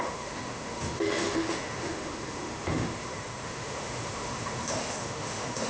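Perforated metal spoon scraping and knocking against a metal kadai while stirring vegetables, with the vegetables sizzling steadily in hot oil as they sauté. A few sharp knocks stand out, the loudest about a second in.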